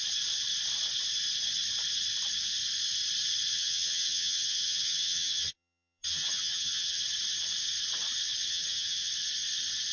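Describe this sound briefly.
Dense, steady chorus of insects buzzing at a high pitch.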